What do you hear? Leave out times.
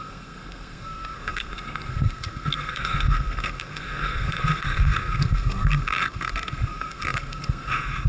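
Skis scraping and hissing through heavy, wind-affected snow, with knocks carried through a helmet-mounted camera.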